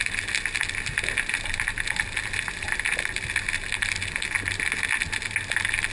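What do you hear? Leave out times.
Underwater ambience over a rocky seabed, picked up by the diver's camera.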